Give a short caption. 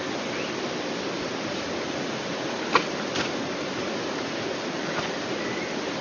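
Shallow stream water running steadily over rocks, an even rushing hiss.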